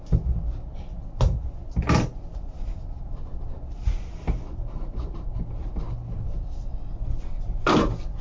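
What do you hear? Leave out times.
Small cardboard trading-card box being slit open by hand and its lid worked off: a few sharp clicks and knocks of the box and cutting tool.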